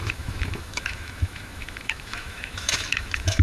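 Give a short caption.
Bike polo play on asphalt: scattered clicks and rattles of bicycles and mallets.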